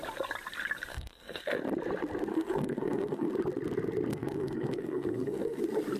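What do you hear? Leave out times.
Water churning and gurgling around a camera held underwater by a swimmer, heard muffled as if from below the surface.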